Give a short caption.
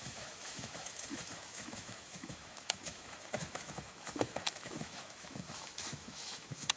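Hoofbeats of a horse cantering over turf and fallen leaves, a quick, uneven run of thuds.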